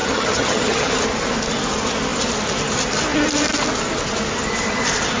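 Steady buzzing of flying insects at a waterhole, with one buzz swelling briefly about three and a half seconds in.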